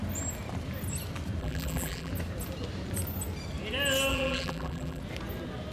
Punta Carretas, Montevideo, Uruguay - Heladero en Parque Rodó
Man selling ice-cream in the parc. He passed by me very close.